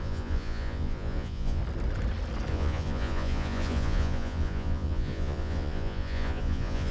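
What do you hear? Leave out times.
Mountain bike descending a dirt trail: a steady rush of wind noise on the microphone, with tyre noise and the bike rattling over bumps, and a few sharper knocks.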